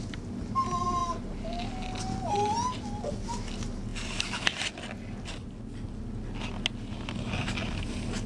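Puppies whining and yipping in short, high, wavering cries while they play-fight, followed by scuffling and rustling as they tumble over a plush toy and tinsel.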